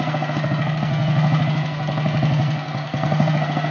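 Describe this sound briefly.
1951 Vincent Comet's 500cc single-cylinder engine idling.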